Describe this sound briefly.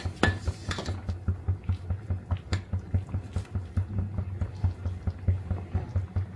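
Rice boiling in water in a stainless steel pot, bubbling with a quick steady pulse, while a steel spoon stirs and scrapes against the pot a few times.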